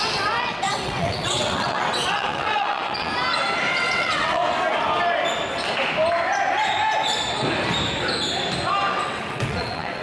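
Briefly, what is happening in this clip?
A basketball dribbled and bouncing on a hardwood gym floor in repeated sharp knocks, under a steady babble of players' and spectators' voices, all echoing in a large gymnasium.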